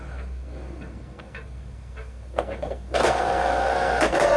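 IBM PC Convertible printer: a few light clicks, then about three seconds in the print mechanism starts up with a steady mechanical whirring. It starts running only after the online/offline switch is flicked, a switch that seems a little iffy.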